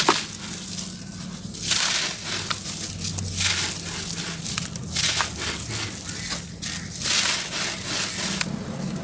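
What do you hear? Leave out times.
Wet sand-cement lumps crumbled by hand into a basin of water: gritty crunching and crackling with wet splashing as the crumbs drop in, coming in uneven rushes.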